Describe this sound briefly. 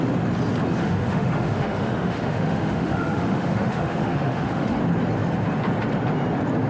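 Miniature 15-inch-gauge passenger carriages rolling past close by at a level crossing. It is a loud, steady rumble of wheels on rails with many small clicks running through it.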